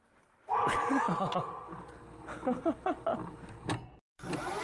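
Recording being rewound: garbled, warbling voice sounds with a few clicks. It breaks off just after four seconds in, then a steady hiss with a hum.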